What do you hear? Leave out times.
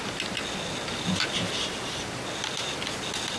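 Lego pieces being handled: irregular small plastic clicks and taps.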